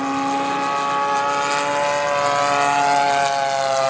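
Radio-controlled model airplane's engine running flat out as the plane flies by, a steady high buzz that sinks slightly in pitch in the second half as it passes.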